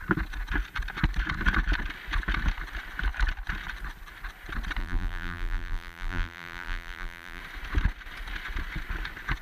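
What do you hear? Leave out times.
Mountain bike descending a dirt trail at speed: wind buffeting the camera microphone, tyres rumbling over the dirt, and frequent sharp clacks and rattles as the bike hits bumps.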